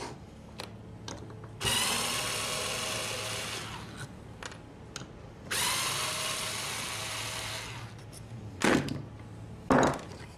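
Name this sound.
drill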